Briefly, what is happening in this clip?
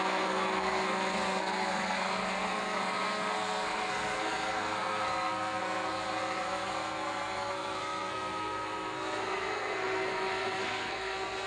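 Remote-controlled helicopter's engine and rotor running steadily in flight, with a steady buzzing pitch.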